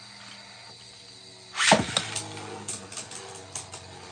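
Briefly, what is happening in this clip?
Beyblade Burst tops spinning in a plastic stadium with a steady whir.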